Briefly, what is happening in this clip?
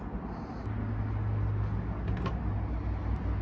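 Light metal clicks and creaks from the jointed metal legs of a junkbot sculpture built from typewriter parts as it is handled and turned, with a few sharp clicks.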